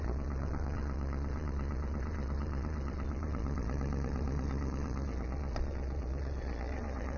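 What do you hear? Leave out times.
1981 Kubota B7100's small three-cylinder diesel engine running steadily at idle.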